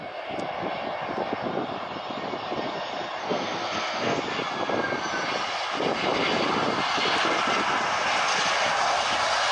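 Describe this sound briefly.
Airbus A320-214's CFM56 turbofan engines passing close as the jet lands: a broad jet roar with a faint whine, growing steadily louder through touchdown and loudest during the rollout.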